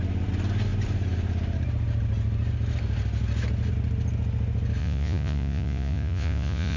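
Polaris RZR side-by-side's engine running at a steady low speed as the machine crawls down rough, washed-out ground, with scattered clunks and rattles from the chassis and suspension.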